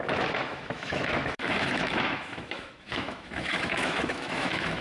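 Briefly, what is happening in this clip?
Handling noises in irregular bursts: rustling and clattering of objects being moved about.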